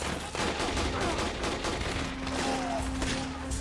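Sustained movie gunfire: automatic rifles and machine guns firing many overlapping shots in rapid succession. A low steady tone comes in about halfway through.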